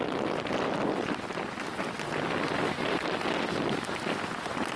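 Gusty wind buffeting the microphone, with a rough rushing noise and scattered crackles, louder in surges.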